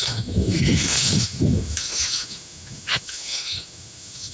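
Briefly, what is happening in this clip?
Dry threshed stalks rustling and crackling as a long-handled fork scoops and tosses them from a pile, in irregular repeated strokes. Seeds and bits of straw patter down, with a few sharp clicks and dull thuds as the fork hits the ground. The straw is being turned to shake the seeds out of it.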